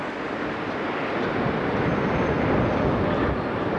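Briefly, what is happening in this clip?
Tram passing close, a loud, dense running noise with a few sharp clicks.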